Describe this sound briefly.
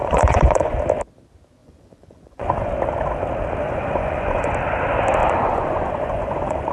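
Steady wind and road noise from riding along a road, with scattered clicks.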